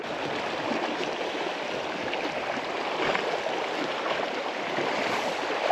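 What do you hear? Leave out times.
Shallow river rapid rushing over stones, heard close up.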